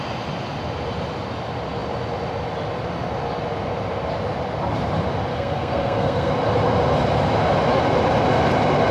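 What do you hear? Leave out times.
Hitachi AT-100 electric multiple unit pulling into the station.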